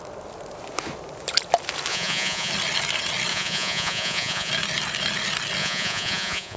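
Hand ice auger cutting into river ice: a steady grinding crunch that starts about two seconds in, after a few sharp clicks, and stops shortly before the end.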